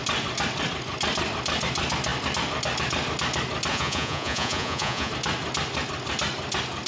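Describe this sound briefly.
1926 John Deere Model D's two-cylinder engine being hand-started by turning its flywheel: a few knocks and a short hiss.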